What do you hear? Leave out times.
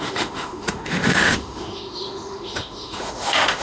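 Short, irregular scraping and rustling handling noises as a plastic air hose is pushed and twisted onto the inlet fitting of a small model steam engine.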